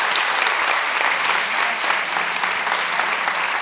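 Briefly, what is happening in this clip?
Audience applauding.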